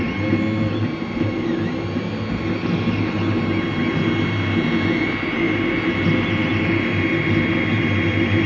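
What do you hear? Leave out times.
Tevo Tornado 3D printer running a print: its stepper motors whine in short tones that rise and fall as the hotend carriage moves, over the steady hum of the cooling fans.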